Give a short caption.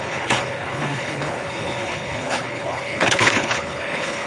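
Bread dough being worked by hand on a bakery work table.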